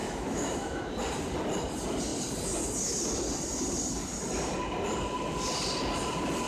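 New York City Subway R143 train running along the platform, a loud, steady rumble and clatter of steel wheels on the rails. A steady high tone joins in about four and a half seconds in.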